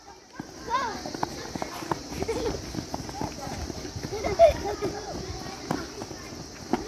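Children running about on dry ground in a chasing game, footsteps scattered with short children's shouts and calls; the loudest is a brief call about four and a half seconds in. It starts up about half a second in, after a near-silent start.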